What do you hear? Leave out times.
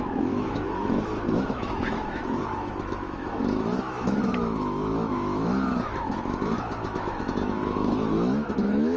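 2005 Yamaha YZ250 two-stroke single-cylinder dirt bike engine revving up and down over and over under changing throttle on rough trail, with scattered knocks from the bike over rocks.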